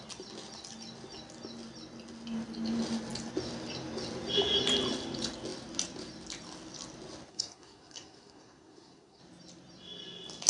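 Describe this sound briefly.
Close-up eating sounds of pani puri: crisp, water-filled puri shells crunching and being chewed, with many small crackles and clicks.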